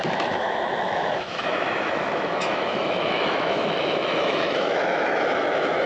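Handheld gas torch burning with a steady, loud rushing hiss as its flame is held on split kindling to light it. The flame noise dips briefly about a second in.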